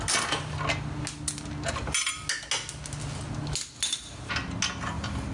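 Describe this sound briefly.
9/16 socket ratchets clicking in quick runs as the lower front bolt of a motorcycle gas tank is worked loose.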